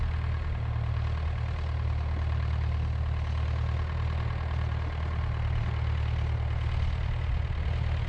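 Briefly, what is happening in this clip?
David Brown tractor engine running steadily while pulling a mounted plough through stubble, a deep, even engine note.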